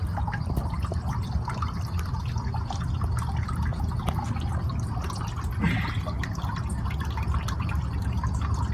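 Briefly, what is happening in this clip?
Water from a pump-fed cascade fountain dripping and trickling from small copper pans down into a copper bowl: a steady patter of drops, with a few sharper ticks standing out.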